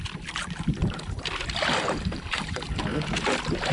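Small boat on the water with wind on the microphone and a steady low rumble, broken by irregular light knocks and rustles as a fishing handline is hauled and handled.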